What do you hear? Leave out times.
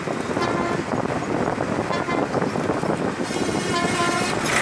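Steady road and wind noise heard from a moving vehicle, with a vehicle horn honking.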